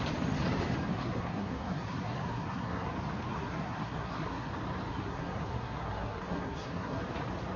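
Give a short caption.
Philippine National Railways passenger train's coaches rolling past alongside the platform.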